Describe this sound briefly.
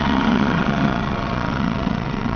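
Small Mercury outboard motor running steadily, driving an inflatable dinghy under way, with wind and water noise.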